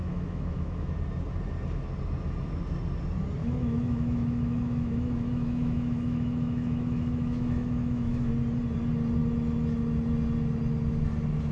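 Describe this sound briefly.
Alexander Dennis Enviro200 MMC single-deck bus heard from inside the passenger saloon while under way: a steady engine and drivetrain drone with road noise.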